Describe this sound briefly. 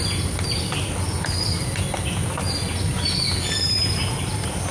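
Forest ambience: a chorus of calling insects chirping in repeated pulses, with a steady high-pitched insect whine and a few faint clicks.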